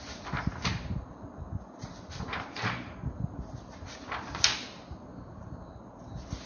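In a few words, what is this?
paper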